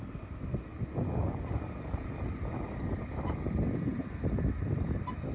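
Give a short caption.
Busy city street noise: traffic and vehicle engines running, with wind buffeting the microphone.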